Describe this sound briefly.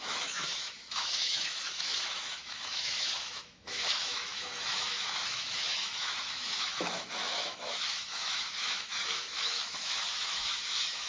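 A wooden straightedge and hand float scraping and rubbing across freshly poured wet concrete in repeated back-and-forth strokes as the surface is levelled, with a few brief pauses.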